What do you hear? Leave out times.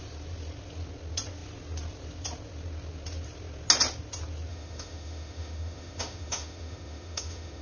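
Metal spatula stirring chicken and masala in an aluminium kadai, with irregular sharp clicks and scrapes of the spatula against the pan.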